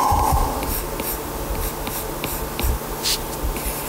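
Stylus tapping and stroking on a tablet's glass screen while drawing lines, heard as a few faint light ticks.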